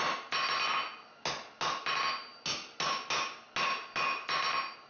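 Hand hammer striking a red-hot bar of 3/8-inch square mild steel on a JHM Shaper anvil, about three blows a second with a short pause about half a second in. Each blow leaves the anvil ringing. The blows are drawing the leaf's stem out square.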